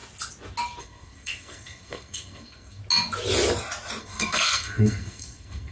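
Metal spoons and chopsticks clinking and scraping against ceramic bowls during a meal, in a string of light clicks. About halfway through a sharp clack starts a louder, noisier stretch of about a second and a half.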